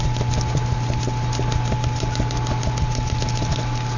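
Paprika being sprinkled over a pan of pork, cabbage and tomatoes: light, irregular ticks and patter, over a steady low hum.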